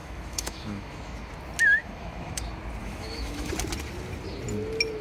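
Racing pigeons cooing, with low rising-and-falling coos in the second half, and a few short clicks and wing flaps. A short, loud, wavering high chirp about two seconds in is the loudest sound.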